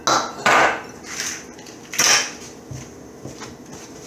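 A few short, sharp knocks and clinks of kitchen dishes and a metal whisk being set down against glass bowls on a countertop, the loudest about three-quarters of a second in and another about two seconds in. After that it goes quiet, with only faint handling.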